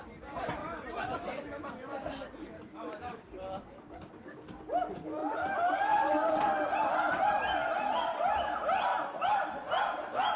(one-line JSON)
{"title": "Baños, Équateur - las viudas del ano viejo - widows", "date": "2014-12-31 17:00:00", "description": "On January 31, in all cities of Ecuador, men dress up as women to beg for money. They are widows of the year that has just passed.\nMen in this macho country dress in sexy outfit and will rub other males, block cars on the road for a few coins. All this in the game and good mood.", "latitude": "-1.40", "longitude": "-78.42", "altitude": "1805", "timezone": "America/Guayaquil"}